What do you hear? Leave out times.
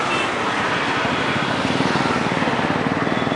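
Motorcycle engines running in a crowded lot.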